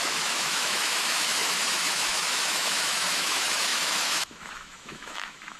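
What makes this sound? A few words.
stream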